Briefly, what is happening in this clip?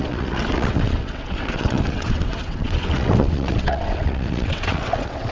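Mountain bike descending a dirt trail, heard from a handlebar camera: wind buffeting the microphone over a steady low rumble of the tyres rolling on dirt and stones, with frequent knocks and rattles from the Mongoose Teocali full-suspension bike over the bumps.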